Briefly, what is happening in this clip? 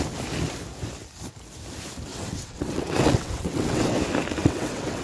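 Nylon shell of a Rab Ascent 900 down sleeping bag rustling in irregular bursts as someone climbs in and settles into it.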